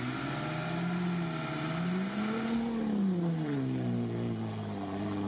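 GAZ-63 truck's engine revving under load as it pushes through deep swamp water. The pitch climbs for about three seconds, drops off about a second later and then holds at a lower, steadier speed.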